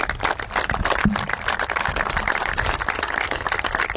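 Audience applauding: many overlapping hand claps, with one brief voice about a second in.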